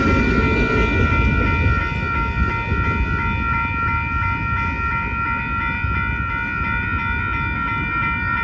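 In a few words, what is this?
train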